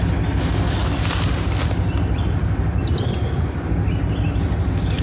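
Steady high-pitched drone of insects, over a low steady rumble, with a couple of brief clicks about a second in.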